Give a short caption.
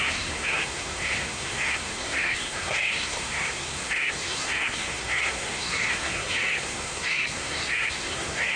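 Mallard quacking.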